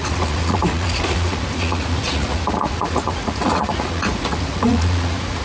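Steady low rumble of heavy rain, with scattered irregular taps and clicks.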